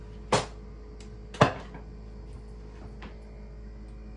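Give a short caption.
Scattered light clicks and ticks in a kitchen over a steady low hum.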